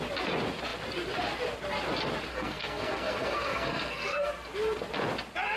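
Scattered crowd voices and shouts in a hall, broken by several dull thuds of wrestlers striking and stepping on the ring canvas.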